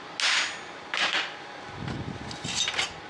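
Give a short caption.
Ball-pein hammer striking steel: a series of sharp, irregularly spaced metallic blows, one with a short ring.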